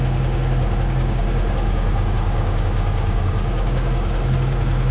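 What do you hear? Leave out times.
International Scout V8 idling hot, a steady even running sound with its oil pressure sagging as it warms.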